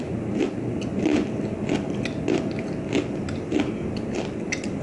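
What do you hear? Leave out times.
Close-up mouth sounds of biting and chewing crunchy nzu (edible clay).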